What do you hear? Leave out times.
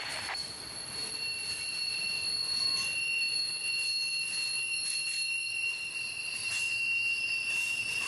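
Double-stack container freight train passing, its wheels giving a long, high, steady squeal against the rails as the cars round a sharp curve.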